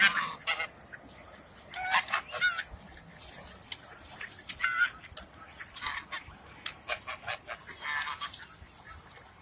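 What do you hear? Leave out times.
A flock of white domestic geese honking repeatedly in short, overlapping calls, with several short bursts of rustling noise.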